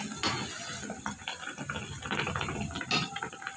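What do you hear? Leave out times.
Semolina batter cake deep-frying in hot oil in a karahi: faint sizzling and crackling of the oil, with a metal spatula knocking and scraping against the pan several times.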